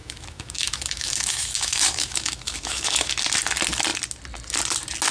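Foil wrapper of a Magic: The Gathering Kaldheim collector booster pack crinkling and tearing as it is peeled open by hand, starting about half a second in, with a louder burst near the end.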